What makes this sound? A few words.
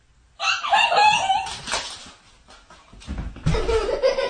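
laughter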